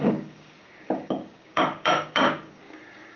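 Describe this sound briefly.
Hand tools and steel parts clinking and knocking against a Bridgeport rotary table as it is being taken apart. The clinks are sharp and irregular.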